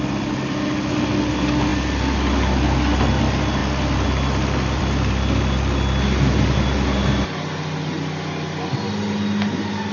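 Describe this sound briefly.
Engine of a remote-controlled tracked cargo loader running steadily while the machine drives.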